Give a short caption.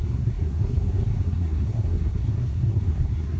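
Steady low rumble of a cruise ship's engines as the ship moves slowly in harbour, heard from inside behind glass.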